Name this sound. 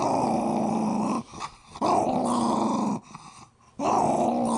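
dog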